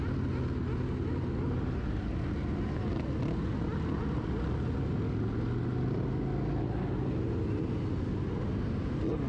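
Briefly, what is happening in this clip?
Group of motorcycles riding together: a steady engine rumble and rush of riding noise from the bike carrying the microphone.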